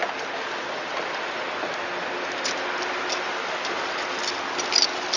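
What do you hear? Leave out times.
A standing electric fan running, a steady airy hiss, with scattered light metallic clinks and taps from a horse's halter and lead-rope clip.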